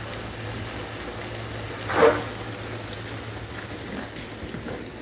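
Onion rings deep-frying in hot Wesson corn oil in a cast-iron skillet: a steady bubbling sizzle. A brief louder sound about two seconds in.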